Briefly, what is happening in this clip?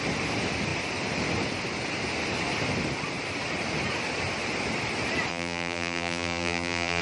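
Rupse waterfall's water cascading over boulders: a steady, loud rushing of falling water.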